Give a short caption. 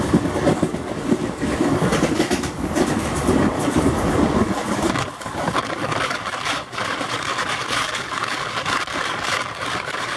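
Indian Railways express passenger train running at speed, heard from a coach doorway: a steady rush of wind and wheels on the rails, with frequent short clicks.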